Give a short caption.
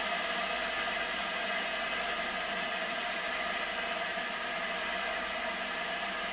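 Steam locomotive standing with steam hissing steadily.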